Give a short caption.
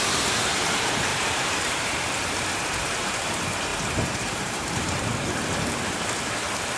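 Heavy rain.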